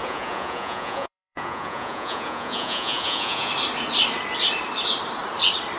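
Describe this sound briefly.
Small songbirds chirping.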